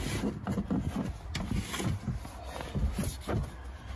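Handling noise in a car boot: rustling, with several light knocks and clicks as a plastic crate and its contents are moved about.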